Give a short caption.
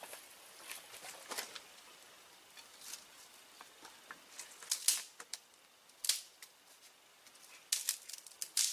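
Dry sticks and twigs being handled, snapped and pushed into the firebox of a clay kiln.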